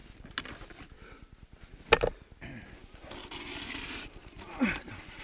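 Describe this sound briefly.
Handling noise from skis, rope and climbing gear scraping against snow close to a helmet camera.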